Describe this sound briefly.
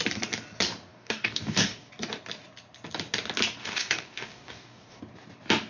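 Rapid, irregular clicking and clattering of small hard objects being handled, in clusters.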